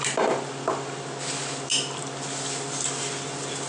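Dishes being handled on a counter while eating: a sharp knock about half a second in, a smaller one just after, and a light click near two seconds, over a faint steady hum.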